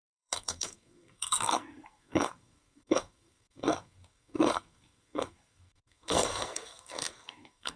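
Close-miked crunching of a Doritos tortilla chip: three quick sharp bites, then steady chewing about once every three-quarters of a second. Near the end, a longer crinkling rustle from the chip bag.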